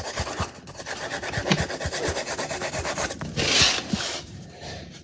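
Notebook paper rubbing and rustling as the sheet is handled and curled, with a few soft low knocks and a brief louder rub about three and a half seconds in.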